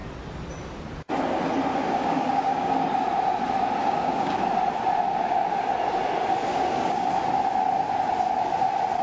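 Rome Metro Line C train running at speed, heard from inside the carriage: a steady rolling noise with a strong, even whine. After a short break about a second in, it carries on louder.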